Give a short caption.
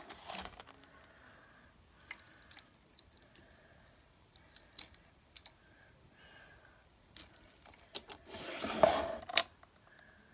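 Metal chain and bead necklaces jangling and clinking as they are handled on a jewelry stand, with scattered light clicks.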